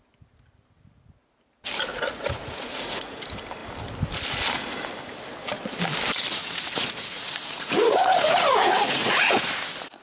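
Close rustling and handling noise of clothing and gear being rummaged through, with scrapes and knocks, and a wavering squeaky sound about seven and a half seconds in.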